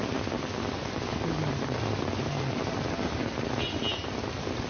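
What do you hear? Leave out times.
Heavy rain pouring steadily onto a paved street, a sidewalk, grass and trees, heard as a dense, even hiss.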